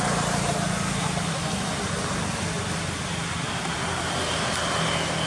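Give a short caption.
Motor-vehicle traffic noise.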